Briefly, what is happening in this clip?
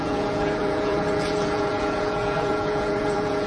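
Heavy diesel trucks running steadily as a ready-mix concrete truck discharges down its chute into a concrete pump truck's hopper: an even drone with several held tones.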